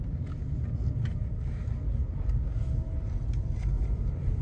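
Steady low road and tyre rumble inside the cabin of a 2022 Nissan Leaf S, a fully electric car, on the move, with no engine sound.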